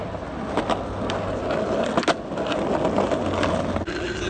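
Skateboard rolling on concrete sidewalk: a steady rumble of the wheels on the rough pavement, with several sharp clacks as they cross the slab joints.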